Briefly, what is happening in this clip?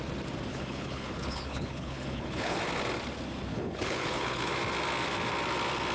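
Tractor engine running steadily while a Niplo WRS 3400BE wing harrow's rotor churns mud and water in a flooded rice paddy during puddling.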